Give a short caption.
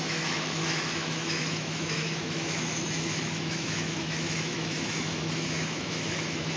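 Automatic tableware packing machine running steadily.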